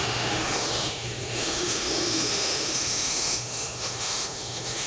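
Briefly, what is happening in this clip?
Shop vac running, its nozzle drawn along the grille of an outdoor AC condenser, sucking dust and debris off the coil fins. The hiss of the suction rises and dips a few times as the nozzle moves.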